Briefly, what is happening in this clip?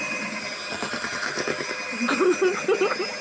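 Electric hand mixer running steadily, its beaters working flour into sour-cream cake batter with a constant motor whine.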